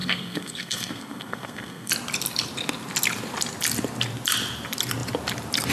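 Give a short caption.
Close-miked chewing of instant cup noodles.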